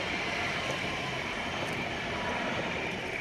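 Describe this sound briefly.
Light-rail trams of the Cologne Stadtbahn running on street track, wheel and running noise swelling as they approach.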